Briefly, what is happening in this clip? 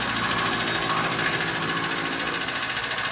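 Electric chaff cutter with a 3 hp single-phase motor running and chopping green fodder, a steady mechanical clatter with a rapid, even rhythm.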